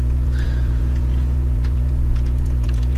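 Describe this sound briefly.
Steady low electrical hum on the recording, with a few faint scattered clicks from a computer mouse.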